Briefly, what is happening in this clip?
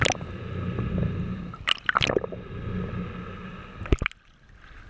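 Muffled underwater sound heard through a camera held below the surface: gurgling water and a steady low hum, broken by a few sharp splashes as the water churns.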